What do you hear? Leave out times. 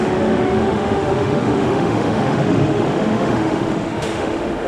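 JR East E233 series electric commuter train pulling out of the station, with its motor whine rising in pitch as it gathers speed over steady wheel and rail noise.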